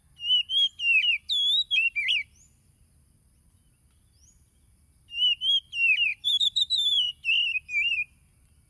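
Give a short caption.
Oriental magpie-robin (kacer) singing.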